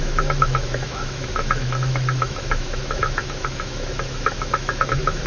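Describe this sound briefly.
Off-road vehicle driven slowly over a bumpy dirt track: a fast, uneven rattling and knocking from inside the cabin as it jolts over the ruts, with the engine running low underneath, its pitch rising and falling slightly a few times.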